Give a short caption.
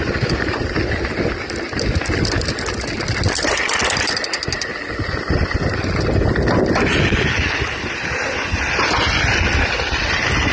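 Wind buffeting the microphone while riding a bicycle.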